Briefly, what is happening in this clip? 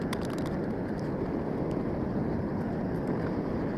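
Propane furnace burner running with a steady rushing noise while it heats a crucible of aluminum cans.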